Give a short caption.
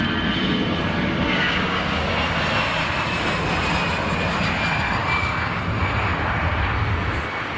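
Airbus A320-family twin-jet airliner on its takeoff roll, its engines at takeoff thrust: a loud steady jet rumble with a high whine that slowly falls in pitch.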